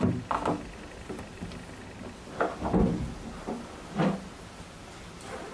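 A small plastic slide bolt on a door being drawn back, a few sharp clicks in quick succession. Then come two heavier thuds: the loudest about three seconds in, and another about a second later.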